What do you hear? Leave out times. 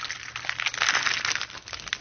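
Rustling and crinkling handling noise with scattered clicks and knocks.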